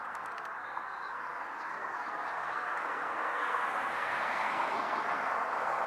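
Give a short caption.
Rushing noise of a passing road vehicle, growing gradually louder, with a few faint bird chirps above it.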